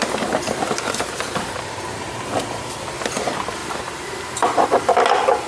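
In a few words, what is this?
compressor housing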